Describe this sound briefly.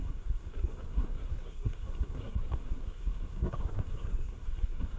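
Mountain bike riding rough singletrack over leaves, dirt and rock: a steady low rumble of tyres on the trail, full of small knocks and rattles from the bike shaking over the bumps.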